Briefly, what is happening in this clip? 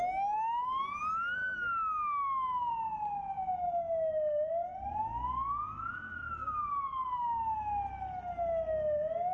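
Ambulance siren wailing loudly.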